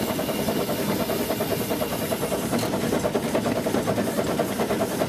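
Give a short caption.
Baldwin 4-6-0 tank steam locomotive heard from its footplate while running: a steady hiss of steam over the rapid rattle and clatter of the engine and cab.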